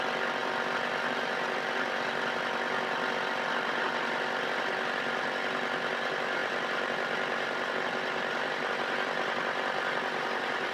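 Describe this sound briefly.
A motor running at a constant speed: an even mechanical hum and whine made of several steady tones over a rushing noise, unchanging throughout.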